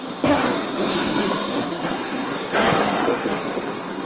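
Assembly-line floor conveyor moving a bare steel car body along its rails: a steady metallic rolling and rattling, with sudden loud clanks about half a second in and near three seconds and a high squealing burst about a second in.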